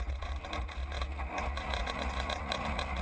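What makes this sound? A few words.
race car engine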